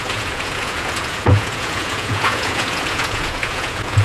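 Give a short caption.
Wooden mortise-and-tenon corner joint being knocked together: one knock.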